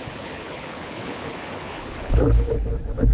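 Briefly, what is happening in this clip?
Steady outdoor wash of wind and sea noise.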